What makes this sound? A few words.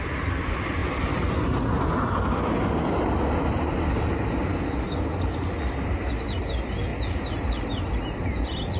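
finch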